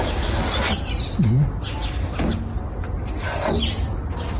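Sandpaper rubbed by hand over dried body filler on a car door, rasping strokes, with a few short bird chirps behind.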